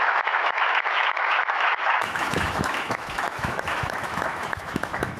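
Audience applauding: dense clapping that thins out over the last few seconds and dies away at the end.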